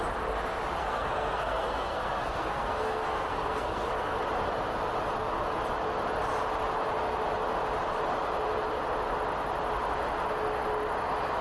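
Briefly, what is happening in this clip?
Jet airliner engines at takeoff thrust.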